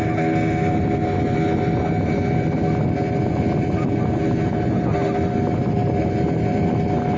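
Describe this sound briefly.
A motorboat's engine running steadily at an even pitch, with no change in speed.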